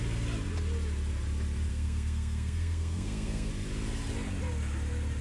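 Side-by-side UTV engine, a Can-Am Maverick X3, running under load at low speed over rocks, with the revs rising and falling in short blips near the start and again a little past halfway.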